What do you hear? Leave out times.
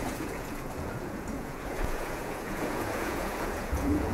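Small waves washing onto a sandy beach, a steady even surf noise.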